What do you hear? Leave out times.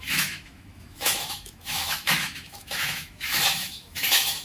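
A string of short, irregular scraping and rustling noises from engine parts and tools being handled during assembly, over a steady low hum.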